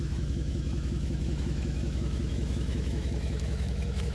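Pickup truck engine idling steadily close by.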